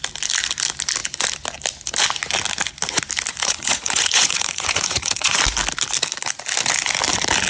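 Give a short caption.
Foil wrapper of a Mosaic football trading-card pack being torn open by hand: continuous crinkling and tearing crackle.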